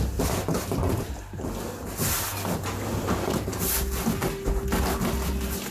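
Scattered knocks, scuffs and cardboard rustling as a large, heavy boxed subwoofer is handled and shifted.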